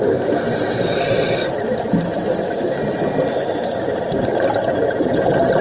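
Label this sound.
scuba bubbles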